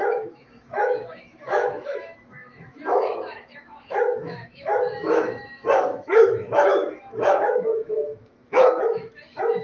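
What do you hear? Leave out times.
Shelter dogs barking over and over, loud.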